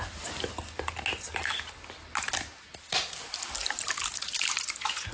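Close-miked ASMR sounds: soft clicks and rustles, with one sharp click about three seconds in and a short low voiced sound near the end.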